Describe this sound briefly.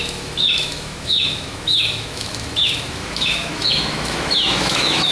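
Birds chirping in a dense, rapid run of short high chirps.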